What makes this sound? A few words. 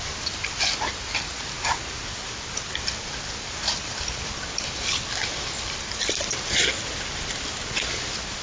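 dog footsteps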